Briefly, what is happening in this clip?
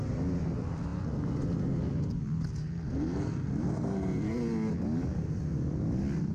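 Dirt bike engine running on a trail ride, heard from the bike itself, revving up and dropping back again and again as the rider works the throttle and gears.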